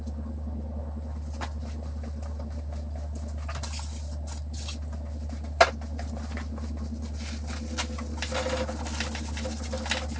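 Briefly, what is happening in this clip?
Shop towel wiping and scrubbing grime off engine-bay parts.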